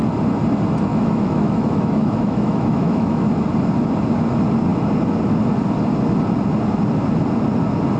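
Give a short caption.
Cabin noise of a jet airliner on final approach: the steady roar of engines and rushing air.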